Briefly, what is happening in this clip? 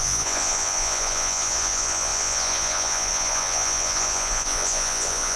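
Insects shrilling in one steady, high-pitched drone.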